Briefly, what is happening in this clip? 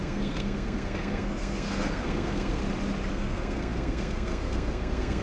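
High-reach demolition excavator running steadily, a constant engine hum over a low rumble as its crusher jaws work at the top of a concrete tower block.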